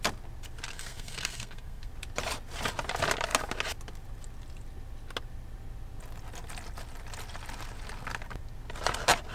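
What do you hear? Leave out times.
Plastic-foil pouches of a self-heating instant meal crinkling and rustling as they are handled and opened.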